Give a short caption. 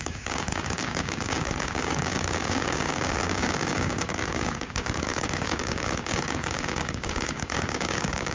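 Santan Fireworks Panther Attack 500-gram fountain spewing sparks and crackling stars.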